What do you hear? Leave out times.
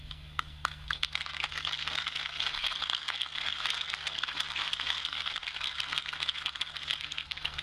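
Irregular crackling over a steady low hum.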